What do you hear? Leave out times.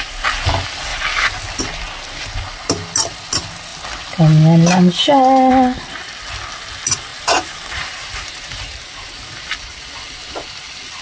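Sausages sizzling faintly in a nearly dry non-stick frying pan as the last of their cooking water boils off, with scattered clicks of a utensil against the pan as they are pushed around.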